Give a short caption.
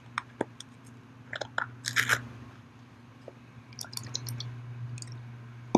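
Instant pudding mix box and its inner plastic pouch crinkling and tearing as they are opened and tipped over the bowl: faint scattered crackles.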